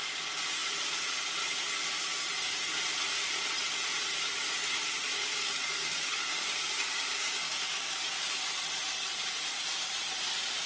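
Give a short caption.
A180 corn mill with 18 cm grinding discs, driven by a 2.2 kW (3 HP) electric motor, running at full output and cracking dried corn kernels. It makes a steady, even grinding noise, mostly high-pitched, with no let-up.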